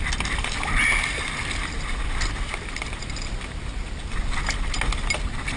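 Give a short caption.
Water lapping against a kayak hull, with scattered splashes and knocks as a fish is handled at the side of the boat.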